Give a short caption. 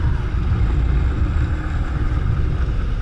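BMW R1200GS Adventure's boxer twin engine being ridden on gravel.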